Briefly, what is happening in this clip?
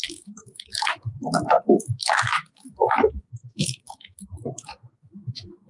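Handling noise from fitting aluminium foil exhaust ducting and its metal collar: irregular crinkles, clicks and knocks as the duct is worked into place.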